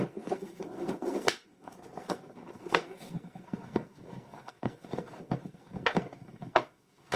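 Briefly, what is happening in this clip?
Action-figure accessories and their packaging being handled and unpacked: irregular rustling with short clicks and taps, a few sharper ones scattered through.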